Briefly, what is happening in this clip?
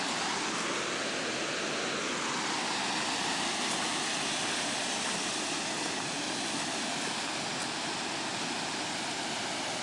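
Steady rushing hiss of a small waterfall and stream.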